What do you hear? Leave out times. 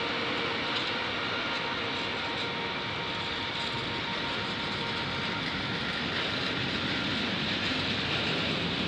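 Freight train of hopper wagons rolling past close by behind an electric locomotive: a steady rumble of wheels on rail with faint whining tones.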